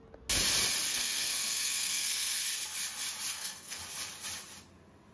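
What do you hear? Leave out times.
Stovetop aluminium pressure cooker whistling.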